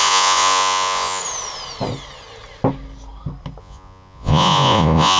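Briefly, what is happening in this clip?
Electric drill boring into the old wooden handle stub in an axe head's eye. It runs in three goes. The first winds down with a falling whine.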